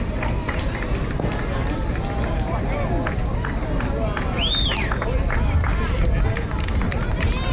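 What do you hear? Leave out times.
Voices of spectators and players calling out and chattering at a Little League baseball game.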